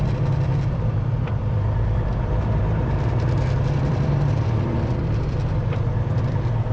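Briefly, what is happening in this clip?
Detroit Diesel engine of a Peterbilt 379 semi truck running steadily with a deep, even drone.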